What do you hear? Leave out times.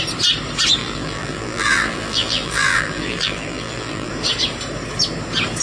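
A flock of house sparrows chirping at a seed feeder: many short, sharp chirps, scattered irregularly and sometimes in quick clusters.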